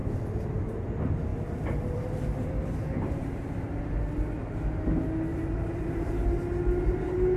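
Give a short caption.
Kintetsu 2610-series electric train car running and gathering speed, heard on board the motor car: a whine from the traction motors and gears climbs slowly in pitch over a low rumble.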